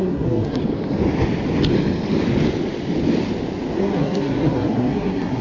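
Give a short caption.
Ocean surf washing and breaking over a rock ledge, mixed with wind buffeting the microphone.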